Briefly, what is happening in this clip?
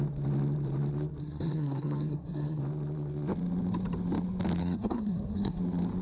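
Homemade rail bike rolling along steel railroad rails, heard close up from its outrigger arm.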